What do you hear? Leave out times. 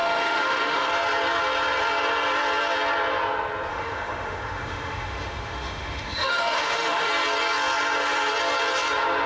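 Lead locomotive NS 4002's Nathan P5 five-chime air horn sounding the grade-crossing signal: two long blasts, a short one.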